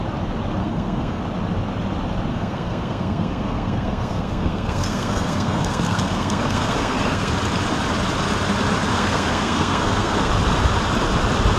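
A small rocky brook rushing over a little cascade between boulders, a steady rush of water. It grows louder about four and a half seconds in and keeps building slowly.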